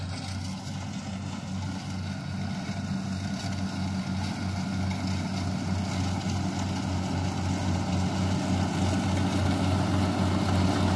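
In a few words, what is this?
combine harvester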